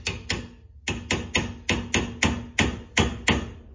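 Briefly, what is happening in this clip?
Cordless impact wrench hammering on a lug nut threaded onto a wheel stud at a car's front hub, in several runs of rapid blows with short pauses between.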